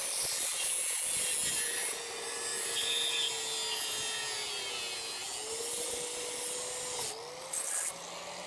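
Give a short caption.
An electric power tool cuts into steel from an old bed frame.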